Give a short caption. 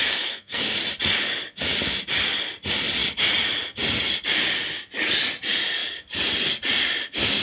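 A man laughing silently and breathlessly.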